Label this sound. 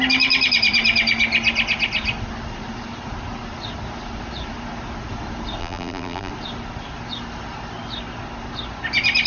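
robin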